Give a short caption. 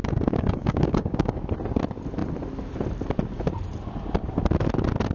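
BMW 3 Series driven hard through an autocross course, heard from inside the cabin: the engine runs under load and revs up and down.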